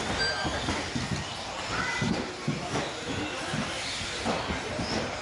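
Radio-controlled electric model buggies racing on a carpet track: a steady mix of motor whine and tyre noise, with short whines as the cars accelerate and a few sharp knocks from landings or hits against the track edges.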